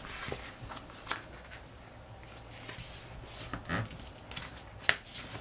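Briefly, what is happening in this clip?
Paper being folded and handled on a cutting mat.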